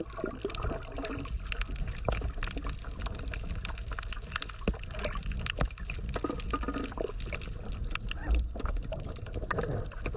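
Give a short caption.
Water heard from a camera held underwater: muffled sloshing and bubbling over a low rumble, with constant fine crackling.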